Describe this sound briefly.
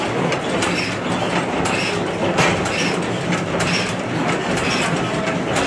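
1892 Charter 11 hp stationary gas engine running among other antique engines: a dense clatter of sharp mechanical clicks from the valve gear and moving parts over a steady low run.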